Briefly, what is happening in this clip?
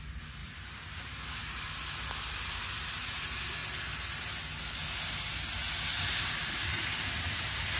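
Micro Ace N-gauge 783 series model train running along its track.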